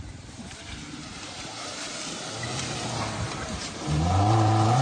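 Maruti Suzuki Gypsy's engine labouring up a muddy off-road climb, its pitch slowly rising; about four seconds in it suddenly gets much louder as it is revved hard, the pitch climbing further.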